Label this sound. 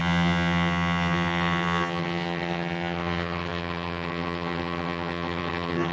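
dump truck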